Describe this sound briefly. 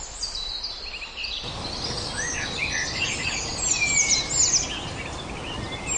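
A chorus of several wild songbirds chirping and singing, with many short overlapping calls and whistled notes, over a steady outdoor background hiss.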